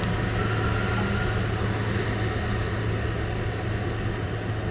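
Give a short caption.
Airbus A330 airliner's twin jet engines passing close.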